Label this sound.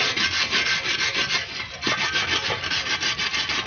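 wire brush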